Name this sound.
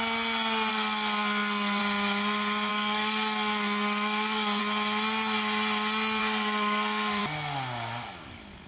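chainsaw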